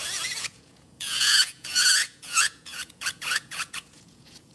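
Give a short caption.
Electric nail drill with a white ceramic cone bit grinding along the underside of an acrylic nail to clear out debris, a high-pitched whine and scrape that comes and goes in short bursts and longer passes as the bit touches and leaves the nail.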